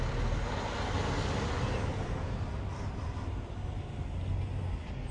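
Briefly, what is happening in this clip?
Steady low outdoor city rumble.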